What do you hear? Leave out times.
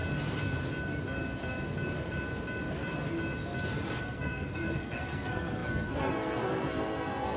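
Freight train of tank cars and covered coil cars rolling steadily across a steel trestle: a continuous rumble of wheels and cars, with a steady high whine throughout.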